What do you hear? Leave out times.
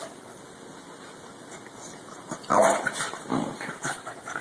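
Two corgis play-wrestling.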